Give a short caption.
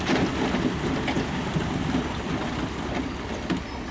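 Heavy diesel earthmoving machinery working: a steady engine drone with repeated clanks and rattles of metal and rock.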